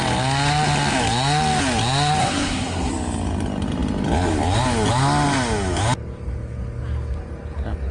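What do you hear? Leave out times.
Small two-stroke chainsaw cutting bamboo poles.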